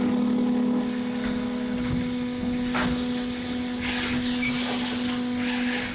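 Injection moulding machine with in-mould labelling, making thin-wall containers, running through its cycle: a steady humming tone throughout, a sharp click about three seconds in, then hissing for a few seconds.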